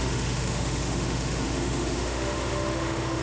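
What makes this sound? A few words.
snowblower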